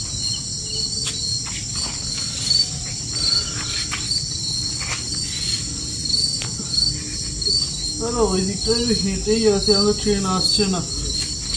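Crickets chirping steadily at night, a high pulsing trill repeating evenly. From about eight seconds in, a person's voice hums or murmurs for about three seconds, with a few soft knocks scattered through.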